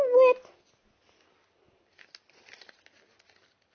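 A child's high-pitched voice, briefly at the very start, then quiet with a few faint paper rustles and clicks about two seconds in.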